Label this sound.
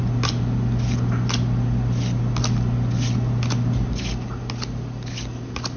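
trading cards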